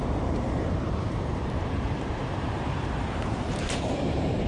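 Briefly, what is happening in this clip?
Steady low rush of water pouring through open dam spillway gates and churning in the tailwater.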